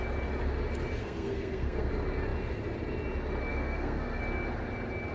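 A steady engine drone, heavy in the lows, with a faint steady high-pitched whine above it.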